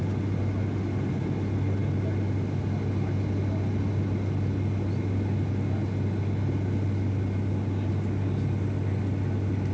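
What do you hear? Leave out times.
Steady in-cabin drone of an ATR 72's twin turboprop engines and propellers during descent: a deep, even hum over a constant rushing noise.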